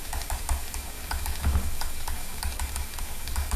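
Light, irregular clicks of a stylus tapping and stroking on a pen tablet as handwriting is written, several a second, over a low rumble.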